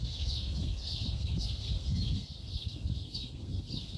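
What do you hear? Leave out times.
A continuous high-pitched chirping chorus, pulsing rapidly and evenly.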